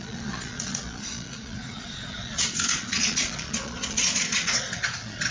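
Eggs being cracked against and broken into a glass mixing bowl: a series of sharp shell cracks and clicks from about two and a half seconds in, over a low steady hum.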